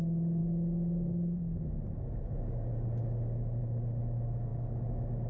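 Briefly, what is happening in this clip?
The 2002 C5 Corvette's LS1 V8, fitted with a cold air intake, heard from inside the cabin while cruising on the highway, over steady road noise.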